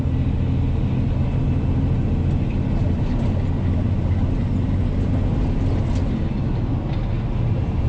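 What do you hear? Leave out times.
Kenworth T800 dump truck's diesel engine running steadily at highway cruising speed, heard inside the cab as a constant low drone over road noise.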